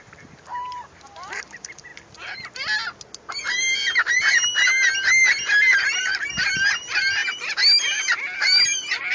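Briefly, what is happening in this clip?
Young mallard ducklings peeping in many short, high calls.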